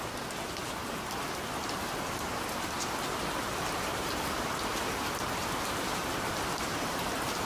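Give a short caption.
Steady rain falling, with scattered sharper drop ticks through the steady hiss.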